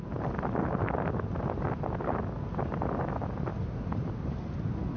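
Wind buffeting the microphone in ragged gusts over a steady low rumble.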